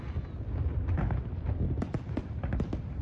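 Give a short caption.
Fireworks display: a dense, rapid barrage of aerial shells bursting with bangs, booms and crackles.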